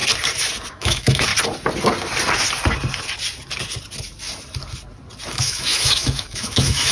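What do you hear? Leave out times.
Old book pages and paper scraps rustling and sliding as they are handled and laid down, with a few light taps.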